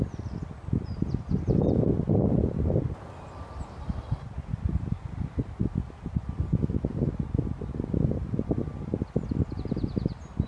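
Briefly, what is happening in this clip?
Wind gusting across the microphone and through the trees, a rough low rumble that swells and eases, with a few faint bird chirps.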